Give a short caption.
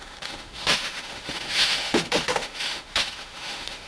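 Swords clashing in a fight.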